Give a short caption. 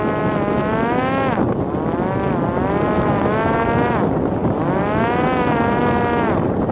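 Parrot Disco fixed-wing drone's electric motor and propeller whining.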